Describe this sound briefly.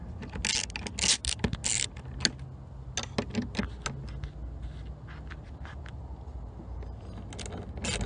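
Socket tool on an extension working a screw in a car door's handle opening: a long run of irregular metal clicks and clinks, over a low background rumble.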